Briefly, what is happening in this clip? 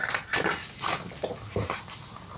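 Paper pages of a handmade junk journal being turned and handled: faint, irregular rustles and soft brushing strokes of paper under the fingers.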